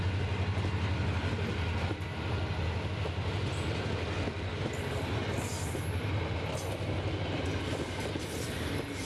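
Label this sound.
train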